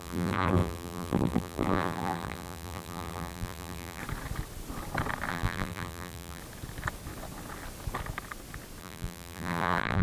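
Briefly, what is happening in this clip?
Handling of a Specna Arms SA-S02 airsoft sniper rifle during a magazine change.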